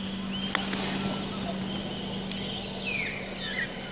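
A single crisp click of a putter striking a golf ball, about a second in. A few faint bird chirps follow near the end, over a faint steady hum.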